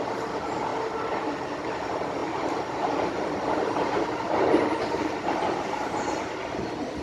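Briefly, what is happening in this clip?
MTR Island Line M-Train running, heard from inside the car: wheels rumbling and clattering on the rails.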